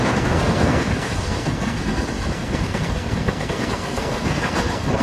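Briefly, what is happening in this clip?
Freight train of open-top hopper cars rolling past close by.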